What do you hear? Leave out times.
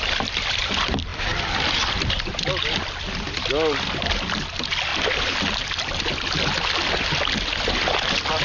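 Kayak being paddled through shallow water, the paddle blades splashing and water washing around the hull, under steady wind noise on the microphone. Brief faint voices come through in places.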